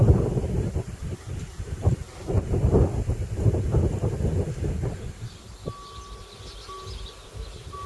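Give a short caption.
Wind buffeting the microphone in gusts.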